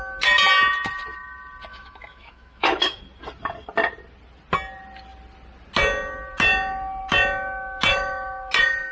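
Hammer blows on firewood set in an iron kindling splitter, splitting it into kindling. Each blow is a sharp metallic clang that rings on briefly; about a dozen strikes, coming in steady runs roughly two-thirds of a second apart, with a pause and a few lighter knocks in the middle.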